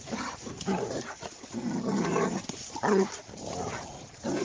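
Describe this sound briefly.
Two dogs play-fighting, vocalising at each other in short, irregular bursts.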